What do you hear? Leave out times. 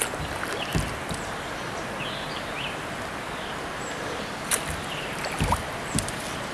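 Kayak paddle dipping and splashing in river water at irregular intervals, with small sloshes and knocks against a steady background hiss of moving water.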